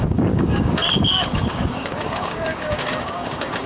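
Shouts and calls of young rugby players carrying across an open pitch during play, loudest in the first second and a half, with two short high chirps about a second in.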